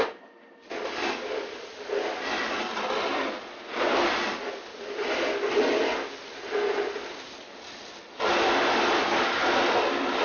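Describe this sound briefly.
Fire hose nozzle spraying water in bursts as it is opened and shut: two short blasts, an uneven spray.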